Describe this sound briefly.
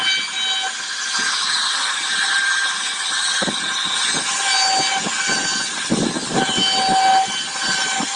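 CNC router spindle whining at a steady high pitch as its bit carves a relief pattern into a wooden door panel. The cutting noise rises and falls as the bit moves through the wood.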